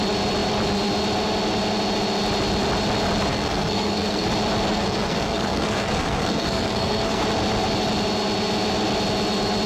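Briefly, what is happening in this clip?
Drone's electric motors and propellers running, heard from on board.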